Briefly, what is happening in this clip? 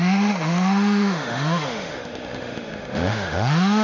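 Top-handle chainsaw running at a steady low speed.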